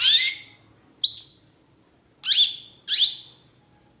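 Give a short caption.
Long-tailed shrike (cendet) singing.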